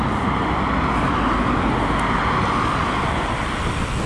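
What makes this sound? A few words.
bicycle riding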